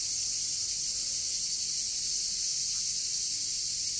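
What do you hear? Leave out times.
Chorus of cicadas buzzing.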